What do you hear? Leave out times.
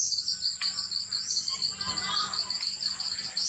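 Steady, high-pitched insect chorus trilling in rapid pulses, with scattered short rustles and clicks and a few faint chirps.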